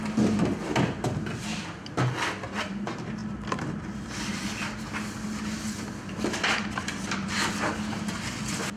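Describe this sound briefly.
Handling noise in a small room.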